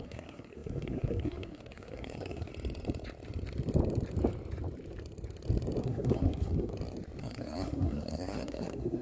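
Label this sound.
model airplane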